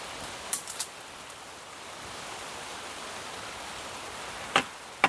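Steady rain falling, an even hiss, with a few short sharp clicks about half a second in and again near the end.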